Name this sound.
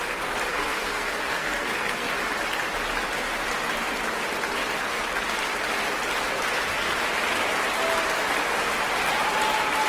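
applause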